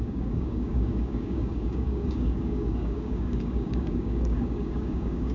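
Airliner cabin noise while the plane taxis: a steady low rumble of the jet engines and the rolling aircraft, heard from inside the cabin.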